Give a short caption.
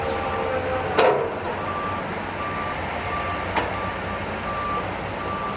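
Heavy construction machinery running with a steady engine hum, while a reversing alarm beeps repeatedly at an even pace. Two sharp metallic clanks cut through.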